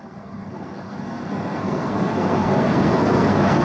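A steady hiss of noise that grows gradually louder over about four seconds.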